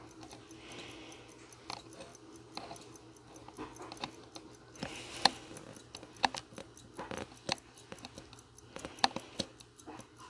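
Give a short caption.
Steady hum of a clothes dryer running, with scattered small clicks and scrapes as steel tweezers and fingers handle a watch movement in its holder.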